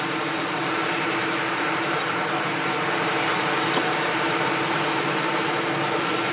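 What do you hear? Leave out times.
Cotton mill machinery running with a steady, dense drone that does not change.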